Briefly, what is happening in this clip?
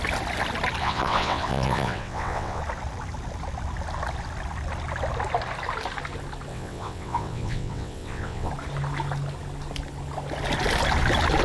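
A kayak being paddled across calm water: water splashing and trickling off the paddle blade and along the hull.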